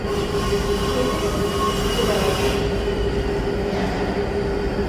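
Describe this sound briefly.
Steady mechanical hum with one constant mid-pitched tone under a low hiss, with a few brief louder bursts of hiss.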